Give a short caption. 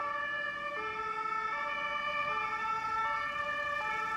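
German two-tone emergency sirens (Martinshorn) on ambulances passing with blue lights, switching evenly between a high and a low tone.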